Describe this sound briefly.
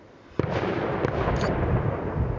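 Aerial firework shells bursting.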